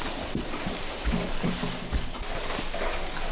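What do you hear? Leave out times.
A handheld camera being carried while its holder walks: rubbing and handling noise on the microphone.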